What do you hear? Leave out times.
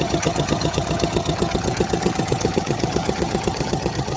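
An old Yanmar single-cylinder diesel engine running with slow, separate beats.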